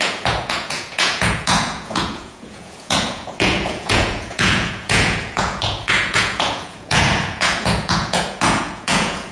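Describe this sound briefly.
Tap shoes striking a stage floor in fast, rhythmic tap-dance patterns, several dancers tapping together.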